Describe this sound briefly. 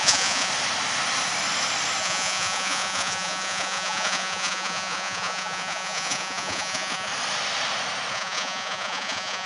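Tractor-trailer semi truck driving past.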